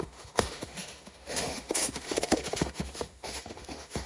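Cardboard boxes being handled: a small white box is pulled out of a shipping carton and its lid flipped open, giving a quick run of knocks, taps and scrapes.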